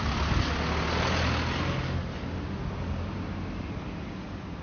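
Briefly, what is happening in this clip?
Road traffic: a steady low rumble.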